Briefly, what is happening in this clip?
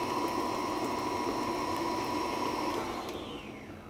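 KitchenAid stand mixer motor running with the flat paddle beater, mixing a wet egg-and-sugar batter.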